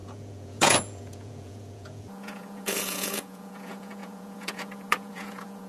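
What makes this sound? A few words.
arc welder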